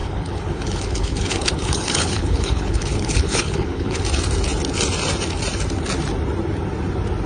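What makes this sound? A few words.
plastic bag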